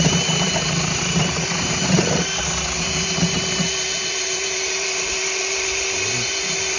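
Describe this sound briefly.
Cordless drill with an egg-beater mixing paddle running steadily at high speed, trigger locked, stirring self-leveling underlayment slurry in a plastic bucket. A few low bumps come through as the paddle churns the mix.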